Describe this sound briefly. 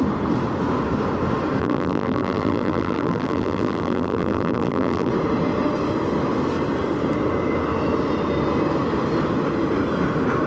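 Autorack cars of a CN freight train rolling past: a loud, steady rumble of steel wheels on rail, with scattered light clicks.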